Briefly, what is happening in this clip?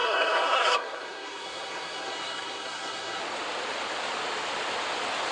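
Diesel locomotive air horn sounding a multi-note chord in the grade-crossing signal, long, long, short, long, over the rumble of the approaching train growing steadily louder.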